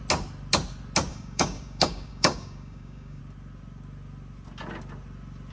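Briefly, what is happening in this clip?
Hand hammer striking into timber framing: a short run of about five blows.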